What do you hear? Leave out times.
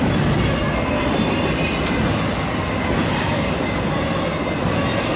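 Norfolk Southern double-stack intermodal freight train rolling past at close range: a steady, loud rumble of container cars running on the rails.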